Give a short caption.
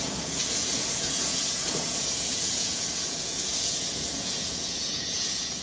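Steam-hauled train of passenger coaches rolling slowly past, wheels clicking over the rail joints over a steady low rumble. The rumble fades as the steam locomotive and its tender go by, and a steam hiss rises in its place.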